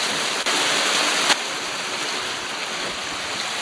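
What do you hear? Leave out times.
Water rushing along the hulls of a Searunner trimaran running fast downwind, mixed with wind noise, surging and easing as she rides over the waves.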